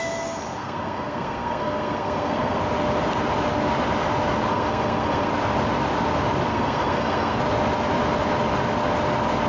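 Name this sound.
electric locomotive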